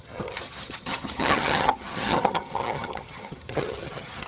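Rustling and scraping of camp gear being handled, with a few light knocks; the busiest stretch is about a second to three seconds in.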